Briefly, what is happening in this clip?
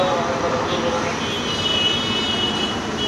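Excavators working in a river channel: a steady mechanical engine noise.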